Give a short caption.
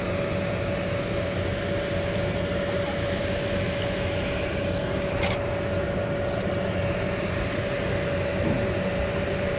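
A motor running steadily.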